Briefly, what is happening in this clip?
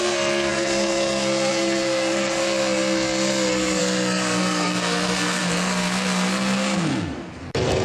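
Super stock 4x4 pulling trucks' engines screaming at full throttle while dragging the pulling sled.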